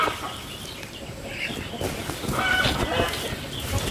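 Chickens clucking now and then in short calls.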